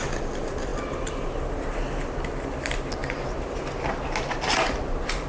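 Box cutter scoring packing tape on a cardboard box, then the cardboard being pulled open: soft scratchy scrapes and a few clicks, the loudest about four and a half seconds in.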